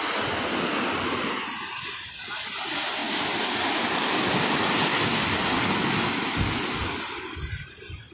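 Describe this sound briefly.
Small sea waves breaking and washing up on a sand beach.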